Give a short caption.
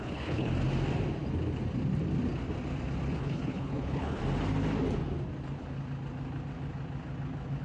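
Diesel engine of an underground LHD loader running loud and steady, swelling up and down several times as the machine moves.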